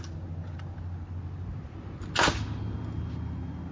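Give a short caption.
Pneumatic framing nailer driving nails into the wall framing.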